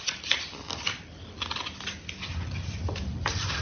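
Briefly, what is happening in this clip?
A thin paperback picture book being handled and opened: soft, scattered paper rustles and page flicks.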